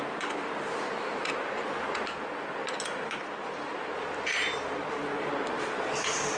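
Allen key and hand tools clicking and clinking against the metal stem bolts of a bicycle's handlebar as they are tightened and adjusted: scattered short metallic clicks, a few louder ones, over a steady background hiss.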